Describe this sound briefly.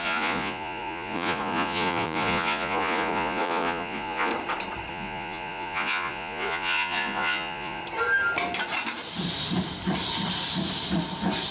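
Cab sounds of the Chiemsee-Bahn steam tram locomotive: scattered knocks and clanks of the firing and controls over a steady background hiss.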